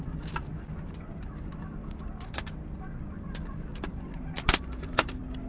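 Light clicks and taps of stiff PVC plastic strips knocking together as they are handled, with two sharper knocks near the end, over a steady low hum.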